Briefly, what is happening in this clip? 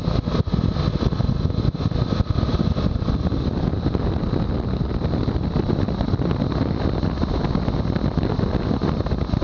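Steady wind rush buffeting a motorcycle-mounted camera's microphone at road speed, with tyre and engine noise from a BMW R1200GS boxer twin underneath. The buffeting roughens in places.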